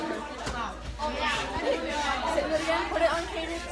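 Chatter of several voices talking over one another, the words not clear.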